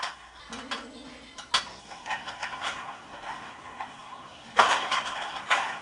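Loaded barbell clinking and rattling in a squat rack as the lifter moves under it: irregular sharp metallic clicks, then a louder, noisier burst about four and a half seconds in and another a second later.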